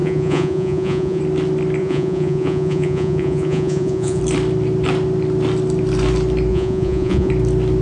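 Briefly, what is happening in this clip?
A person chewing and biting food.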